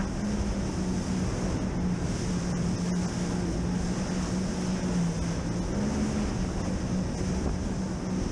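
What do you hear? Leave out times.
Jet ski engine running steadily at speed, holding a nearly constant pitch with small wavers, over water and wind noise.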